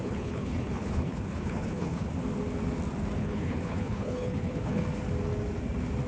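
Busy city street ambience: a steady rumble of traffic and street noise, with faint humming tones that come and go.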